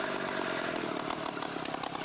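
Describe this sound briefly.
Rotax 399cc two-stroke twin snowmobile engine running on a go-kart, newly brought back to running after being blown up. It is revved repeatedly.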